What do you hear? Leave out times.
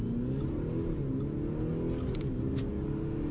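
Audi SQ5's 3.0-litre twin-turbo V6 diesel at full throttle from a brake-torqued launch, heard from inside the cabin. The engine note climbs, drops at two quick upshifts of the automatic gearbox, and climbs again.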